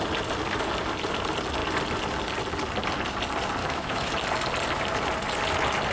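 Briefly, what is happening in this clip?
Just-boiled water poured steadily from a kettle into a container: a continuous watery rush with fine crackling bubbles.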